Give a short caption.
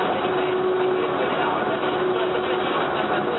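DAF truck's engine and road noise heard from inside the cab while cruising on the motorway, a steady drone with a constant hum.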